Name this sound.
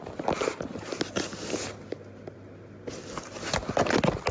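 cardboard box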